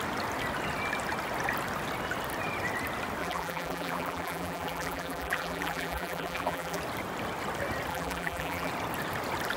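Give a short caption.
River floodwater flowing steadily, swirling past the trunks of flooded trees in a faint, even rush. Birds chirp faintly now and then.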